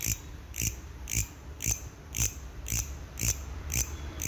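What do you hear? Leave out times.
Katydid (long-horned grasshopper) calling.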